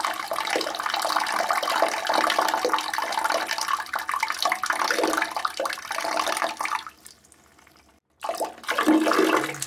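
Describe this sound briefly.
A man urinating into a toilet bowl.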